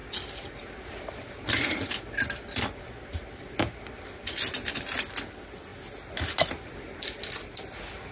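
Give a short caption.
Plastic Lego bricks being handled and pressed together: scattered light clicks and rattles of small pieces.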